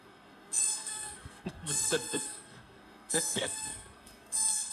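German Shepherd dog whining: about five high-pitched, drawn-out whines, each about half a second, with a lower moaning vocalisation mixed in around one and a half and three and a half seconds in.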